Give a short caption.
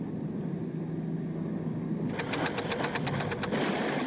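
Motorboat engines running steadily with a low hum.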